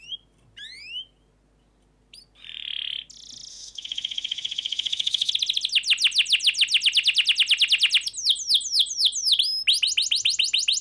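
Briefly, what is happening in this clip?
Domestic canary singing long, fast rolls of sharp repeated chirps.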